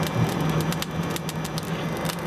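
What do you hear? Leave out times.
Electric hot-air charcoal starter blowing into lump charcoal: a steady blower hiss with a low hum, and the coals crackling and popping as they catch and throw sparks.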